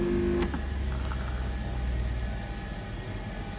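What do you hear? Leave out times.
Home espresso machine's pump humming as it pushes a shot into a mug.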